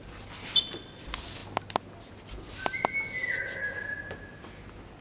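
A brief high whistle tone about half a second in, then a longer whistle about two and a half seconds in that steps down in pitch, with a few sharp clicks of Subbuteo figures being flicked against the ball.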